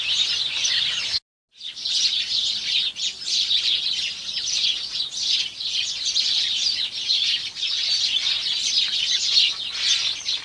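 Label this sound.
birds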